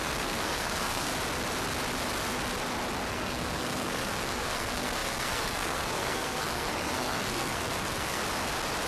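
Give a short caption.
Propeller-driven plane in flight, heard through a tiny keychain camera mounted on it: a loud, steady rush of wind and propeller noise that overloads the little microphone.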